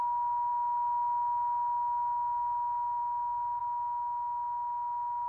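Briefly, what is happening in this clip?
A tuning fork from a Solfeggio set struck sharply, with a brief metallic clang.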